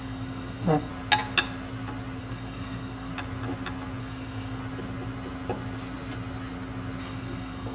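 Wood lathe running steadily with a bowl blank spinning on it, a constant motor hum with a few light clicks of tools against the tool rest. The blank is slightly out of round, having dried since it was turned that morning, and is about to be trued up.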